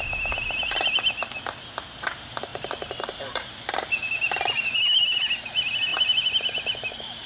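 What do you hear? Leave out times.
A colony of black-browed albatrosses calling, one call after another.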